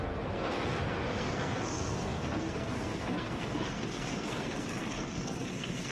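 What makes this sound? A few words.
explosion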